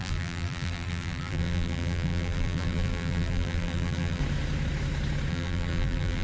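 Fire apparatus diesel engine running steadily at high idle to drive the pump: a constant low drone under a steady hiss. It steps up louder about one and a half seconds in.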